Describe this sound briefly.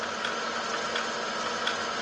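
Lathe starting up and running steadily with a Setra 315 bus rear hub spinning in it. It is turning freely for a dial-indicator runout check, not cutting.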